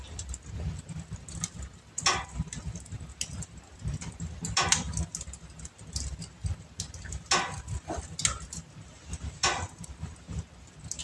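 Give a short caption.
Wood logs burning in a fireplace grate, crackling quietly with irregular sharp pops and clicks over a low steady rumble.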